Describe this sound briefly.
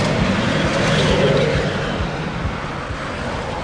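Street traffic noise.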